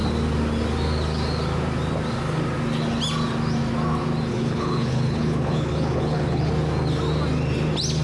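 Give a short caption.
Steady low drone of a mini excavator's diesel engine idling.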